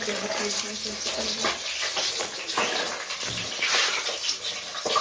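Hot oil sizzling steadily as battered pieces of nurse shark deep-fry in a pot.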